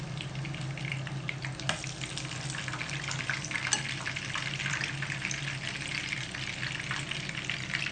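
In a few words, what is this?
frying food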